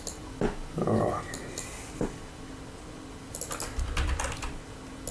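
Typing on a computer keyboard: a few isolated key or mouse clicks, then a quick run of keystrokes about three and a half seconds in.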